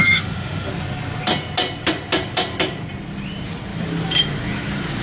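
Sharp metallic taps on the car's exhaust pipe during straight-pipe work: a quick run of about seven strikes about a second in, then one more near the end, over a steady low hum.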